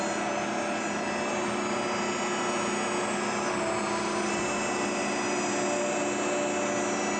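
Faccin 4HEL3128 four-roll plate bending roll running under power: a steady mechanical drone with a few held tones, unchanging throughout.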